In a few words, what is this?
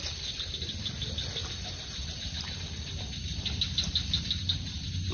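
insects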